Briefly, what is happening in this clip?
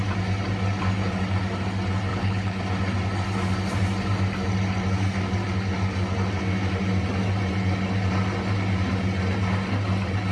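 Miele front-loading washing machine's drum motor running with a steady hum as the drum tumbles the laundry at low speed. The machine is trying to balance an off-balance load before spinning.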